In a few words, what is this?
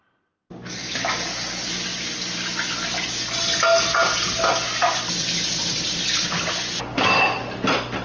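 tap water, dishes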